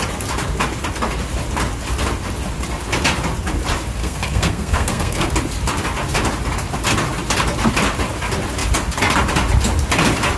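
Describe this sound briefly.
A brush dabbing and scraping bead sealer around the bead of a tire on its wheel rim, making a run of soft, irregular clicks and scrapes over a low background rumble.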